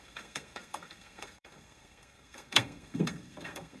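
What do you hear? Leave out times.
Meat and charcoal crackling on a smoking charcoal barrel grill: irregular pops and ticks.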